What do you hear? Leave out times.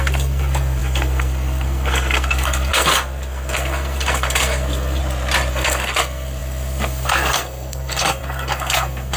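Sany SY55C mini excavator's diesel engine running steadily while it scrapes soil to smooth a dirt path.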